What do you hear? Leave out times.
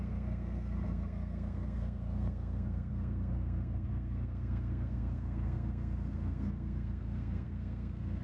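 Renault Clio V6 Trophy race car's mid-mounted 3-litre V6 running.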